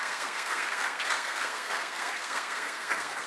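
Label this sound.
audience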